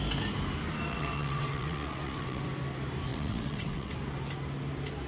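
Street ambience: a steady low machine hum with background noise, and a quick run of sharp clicks and clinks in the second half.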